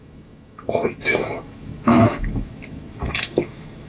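A man muttering and whispering under his breath in short bursts, with one louder, brief throaty sound about two seconds in.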